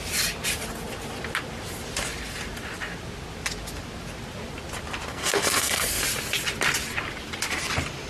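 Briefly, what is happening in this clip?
Tablet and cardboard packaging being handled: scattered light clicks and taps.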